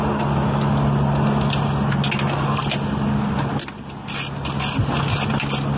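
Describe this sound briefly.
Hand ratchet clicking in short quick runs as the intake manifold bolts are worked loose, over a steady low hum.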